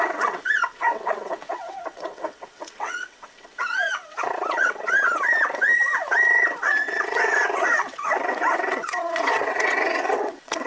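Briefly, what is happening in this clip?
A litter of four-week-old Parson Russell Terrier puppies yipping and whining in squeaky, overlapping bursts while play-fighting.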